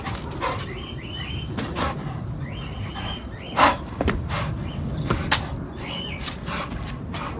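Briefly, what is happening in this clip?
A dog barking and yipping over and over in short bursts during excited play, with a few sharp, louder barks among them.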